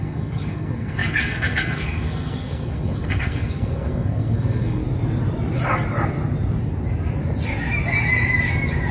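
Birds calling now and then over a steady low hum: a quick cluster of sharp chirps about a second in, then single calls, one falling in pitch about five and a half seconds in and a longer wavering one near the end.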